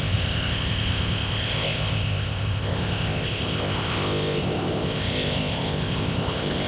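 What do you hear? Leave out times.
ATV engine revving, its pitch rising and falling repeatedly.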